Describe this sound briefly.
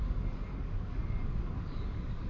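Outdoor ambience of steady low traffic rumble.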